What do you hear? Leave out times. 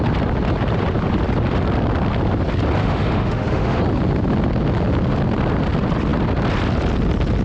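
Steady rush of wind on the microphone over a Can-Am Ryker Rally three-wheeled motorcycle cruising at speed, its engine running under the wind noise.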